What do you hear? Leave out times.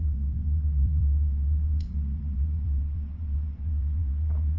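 A low, steady rumbling drone.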